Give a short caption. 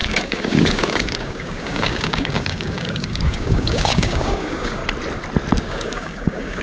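Steady rush of a shallow river running over gravel.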